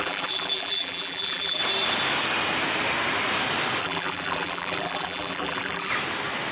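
Steady street traffic noise with a constant hiss. A thin high-pitched tone sounds for about two seconds, starting just under half a second in.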